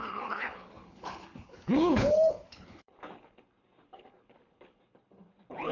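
Pets scuffling, then a short, loud yelping cry that rises and falls in pitch, followed by a few light taps. A steady droning hum starts near the end.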